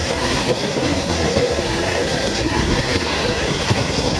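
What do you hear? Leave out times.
Freight train of covered hopper cars and tank cars passing at speed: a loud, steady clatter and rumble of steel wheels on the rails.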